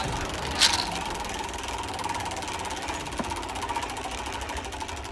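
Roulette wheel spinning, its ball ticking over the frets in a fast, even run of clicks, with one sharp click about a second in.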